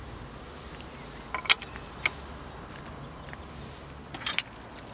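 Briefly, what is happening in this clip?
Sharp metallic clinks and knocks of a lug wrench and other wheel-change tools being handled and fitted onto a car's wheel bolts. They come in short clusters with pauses between, over a steady faint hiss.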